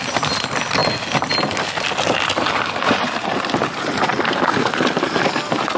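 Wheels of a canoe trolley rolling over gravel and stony dirt, a continuous irregular crunching and clicking of small stones under the tyres.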